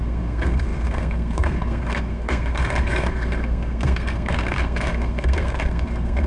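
Scattered light clicks and rustles from hands twisting and handling the hair of a lace front wig, in an irregular run with the sharpest click about two seconds in.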